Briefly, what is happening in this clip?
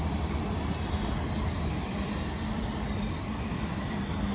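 CSX freight train's cars, mostly autoracks, rolling steadily past, their wheels rumbling on the rails.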